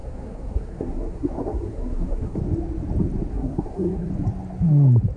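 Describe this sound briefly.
Underwater sound through a submerged camera's housing: a steady low, muffled rumble of moving water.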